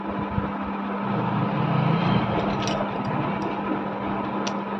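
Steady low background hum with faint handling noise and a few small, light clicks while plush fur fabric is stitched by hand with a needle.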